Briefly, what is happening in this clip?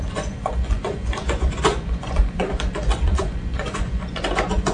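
A cat's claws clicking and scratching irregularly as it paws at a hardwood floor and the base of a cardboard scratcher.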